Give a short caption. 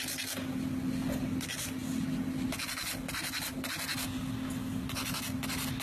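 Nail being filed by hand.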